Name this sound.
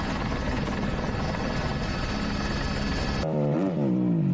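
helicopter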